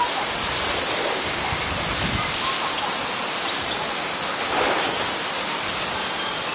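Steady, even outdoor hiss, with a faint brief rustle about four and a half seconds in.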